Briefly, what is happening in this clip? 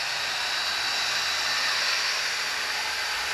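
Electric angle grinder with a cutting disc sawing through a concrete paving block.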